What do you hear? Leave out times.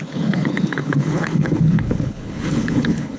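Wind buffeting the microphone and handling noise while a hooked brook trout is played on a spinning rod, with scattered clicks and scrapes.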